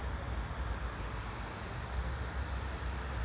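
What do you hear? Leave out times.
Steady, high-pitched chorus of night-calling frogs and insects, briefly breaking off a few times, over a low hum.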